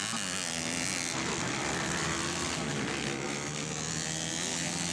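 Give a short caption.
Several off-road dirt bike engines revving hard, their pitch repeatedly rising and falling as the throttle is opened and closed, with overlapping engine notes from more than one bike.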